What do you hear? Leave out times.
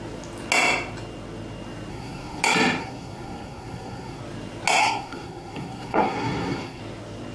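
A kitchen knife cutting through a sponge bundt cake and striking the white ceramic serving plate beneath it.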